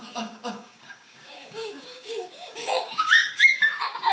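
Laughter: a quick run of rhythmic laughs at the start, then a toddler's high-pitched, squealing laughter in the second half, the loudest part.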